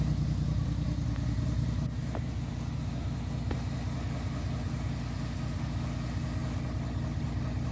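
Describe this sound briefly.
1996 Yamaha V-Max's V4 engine idling through a Marving aftermarket exhaust during a choke-on cold-start warm-up, running a little rough until warm.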